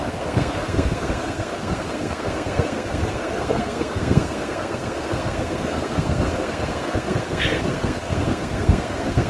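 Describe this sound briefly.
Steady rushing background noise with a low rumble.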